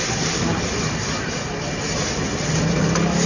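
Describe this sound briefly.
Maggi noodles in sauce sizzling and sloshing in a hot black iron wok as a steel ladle stirs them fast, over a steady hiss.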